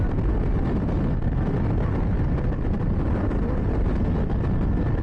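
Steady rush of wind and road noise on a helmet-mounted microphone while riding a two-wheeler at speed.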